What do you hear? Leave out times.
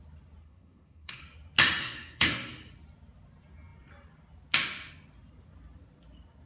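Sharp, irregular knocks of something being struck by hand during food preparation: seven loud ones and several lighter taps, each with a short ringing tail, over a steady low hum.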